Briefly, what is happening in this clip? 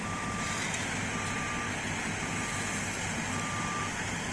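Diesel engines of an XCMG asphalt paver and the dump truck feeding it running steadily.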